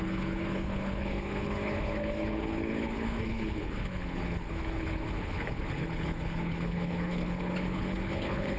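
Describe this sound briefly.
Honda S2000's four-cylinder engine heard from inside the cabin while being driven hard on track. The note climbs steadily through the revs and drops back sharply several times, over steady road and wind noise.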